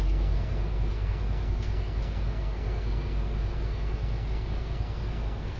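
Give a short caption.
Scania Omnicity single-decker bus's rear-mounted five-cylinder diesel engine heard from inside the cabin while the bus drives.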